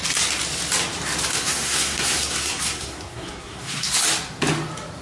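Plastic spice packets rustling and crinkling as they are handled, with scattered light clicks and knocks and a sharper knock about four seconds in.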